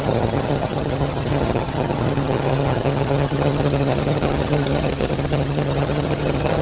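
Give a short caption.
Porsche 996 flat-six engine heard from inside the cabin under hard acceleration. Its pitch climbs steadily, drops back at each upshift or lift, and climbs again several times, over a steady bed of road and wind noise.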